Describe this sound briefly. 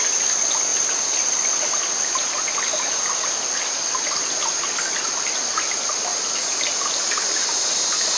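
Shallow forest stream trickling, under a steady chorus of high-pitched insect trilling.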